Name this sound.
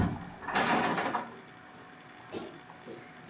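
knock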